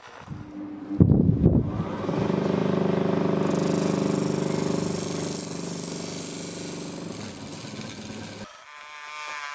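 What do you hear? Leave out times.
Wood lathe spinning a blue epoxy-resin and jarrah bowl blank while a turning tool cuts into it: a loud, rough scraping and chattering as shavings come off. The sound changes abruptly several times.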